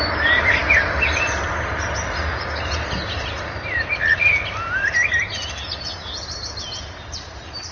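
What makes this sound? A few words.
train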